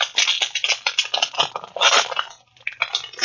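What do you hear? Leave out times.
Foil booster-pack wrapper of a Pokémon trading card pack crinkling and tearing as it is ripped open by hand.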